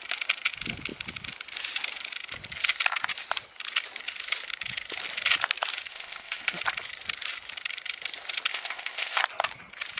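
Footsteps through dry scrub and grass, with dry stems and leaves crackling and brushing against the walker and dull footfalls every second or two.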